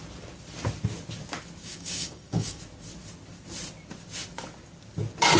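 A few faint scuffing steps, then about five seconds in a tap is turned on and water runs in a steady rush to wash paint off hands.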